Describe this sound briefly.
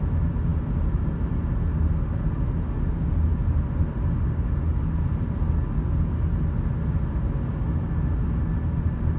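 Steady road and engine noise of a moving car, an even low rumble with no thunder.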